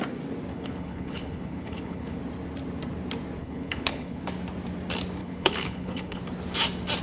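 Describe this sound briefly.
Hand ratchet clicking in short runs as bolts are undone, with scattered clicks and knocks of parts being handled.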